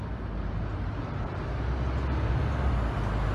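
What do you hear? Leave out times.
Articulated city buses driving past close by: engine running and tyres rolling, swelling as each bus passes.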